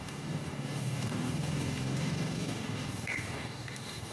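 Low hum of a motor vehicle's engine running, growing a little louder and then fading, with a single sharp click about three seconds in.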